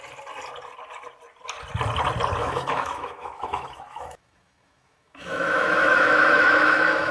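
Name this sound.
water pouring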